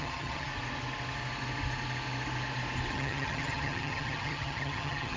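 FDM 3D printer running mid-print: a steady hum of its cooling fans with the whine of the stepper motors, their pitch shifting now and then as the print head moves.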